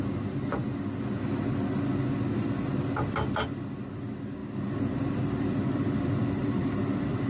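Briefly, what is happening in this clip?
Cleaver crushing and chopping shallots and garlic on a wooden chopping board: sharp knocks at irregular intervals.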